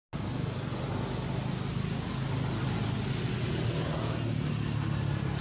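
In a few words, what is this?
vehicle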